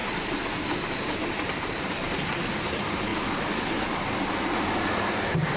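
OO gauge model trains running past on the layout's track: a steady mechanical rolling noise of the models' motors and wheels on the rails, from locomotives with no sound chip fitted. About five and a half seconds in, a pair of model Class 20 diesel locomotives passes close by, with a brief knock.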